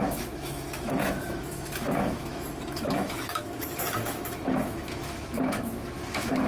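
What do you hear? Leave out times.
Thin stainless steel rods clanking and ringing against a steel bench bending jig and each other as they are bent by hand into hooked frames.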